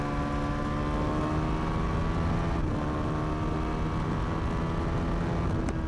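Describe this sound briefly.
Motorcycle engine heard from an onboard camera at track speed, under wind noise.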